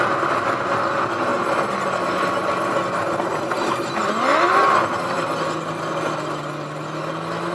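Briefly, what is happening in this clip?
Car engine and road noise heard from inside the cabin as the car drives along.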